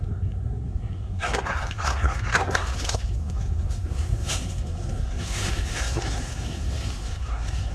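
Wet mud and water squelching and splashing under hands, in irregular bursts about one and a half seconds in and again near the middle, over a steady low rumble.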